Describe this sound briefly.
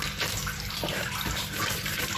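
Wooden rolling pin rolling cookie dough flat under a clear plastic sheet on a silicone baking mat: faint, irregular crinkles and small clicks of the plastic.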